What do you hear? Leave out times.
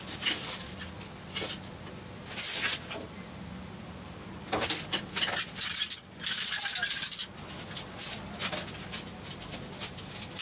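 Irregular clicks, taps and scrapes of PVC pipe and fittings being handled and fitted together.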